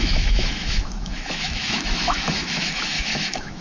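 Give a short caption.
Small waves lapping against a fishing kayak's plastic hull, with scattered light knocks and clicks and some wind on the microphone.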